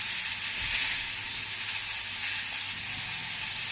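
Venison medallions frying in a hot pan on a gas hob: a steady sizzle.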